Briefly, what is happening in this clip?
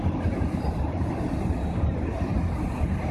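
KTM Class 26 diesel-electric locomotive sounding its two-note horn in two blasts.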